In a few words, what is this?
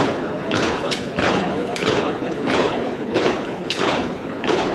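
marching footsteps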